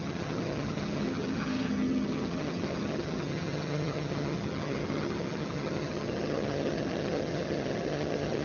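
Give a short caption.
Floodwater rushing and churning over a concrete river weir, a steady continuous noise of fast-moving water.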